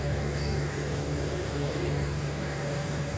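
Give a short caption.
Steady hum of a running electric pump motor and its star-delta control panel: a low mains hum with a few fainter steady tones above it. The pump is running again after a fault in the panel was fixed.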